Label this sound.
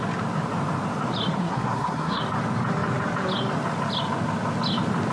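bird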